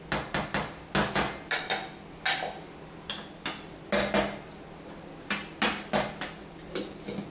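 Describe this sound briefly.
Small glass jar knocked and tapped against a stainless steel plate to shake out ground spice powder: a string of irregular sharp knocks and clinks.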